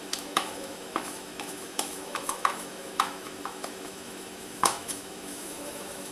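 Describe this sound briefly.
Light clicks and taps of a spatula scraping egg yolks out of a plastic bowl into a stainless steel saucepan.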